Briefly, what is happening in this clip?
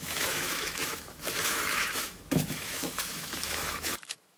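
Slime handled by hand: crackling squishes as a soft clay figure is squeezed.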